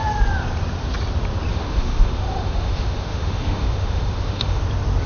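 Small clicks and handling noises as a small largemouth bass is unhooked by hand, over a low rumble on the microphone. A bird gives a short falling call at the start and a brief note about halfway through.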